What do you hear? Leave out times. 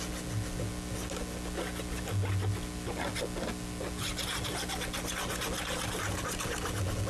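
Hands handling paper: faint taps and rustles.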